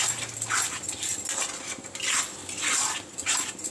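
Spatula scraping and stirring a thick onion-tomato-cashew paste as it fries in a wok, in repeated uneven strokes about two a second.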